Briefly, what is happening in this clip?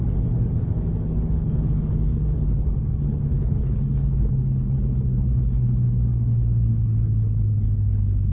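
BMW S54 3.2-litre inline-six in an E46 wagon, heard from inside the cabin.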